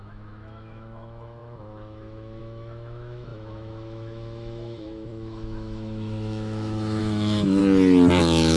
British Motorcycle Grand Prix 2018 ... moto one ... free practice three ... maggotts ... lavalier mics clipped to sandwich box ...
Towcester, UK, 25 August